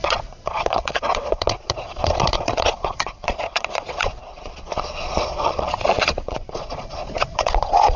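An irregular string of sharp clicks and knocks with rustling and scraping: hands handling parts in a personal watercraft's engine compartment.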